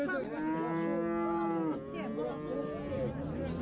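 Cattle mooing: one long, loud call lasting about a second and a half, starting about half a second in and cutting off suddenly.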